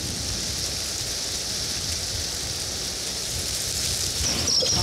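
Steady outdoor ambience: an even, high hiss with nothing distinct in it. Near the end the background changes and a few short high chirps stand out.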